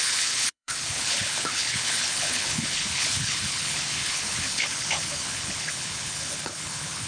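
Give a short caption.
Chopped pork and garlic sizzling in hot soybean oil in a pan: a steady, dense hiss, with a few light clicks of a utensil stirring against the pan.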